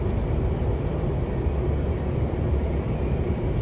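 Steady low rumble of an electric commuter train carriage, heard from inside the cabin as the train runs along the track.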